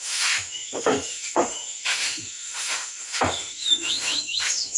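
Night insects keep up a steady high-pitched trill, with a short series of quick falling chirps about four seconds in. Several sharp knocks stand out above it, the loudest about a second in, at a second and a half, and at three and a half seconds.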